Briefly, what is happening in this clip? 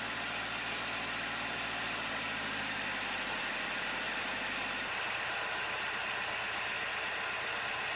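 Ford Transit's diesel engine running after a hard cold start helped with ether.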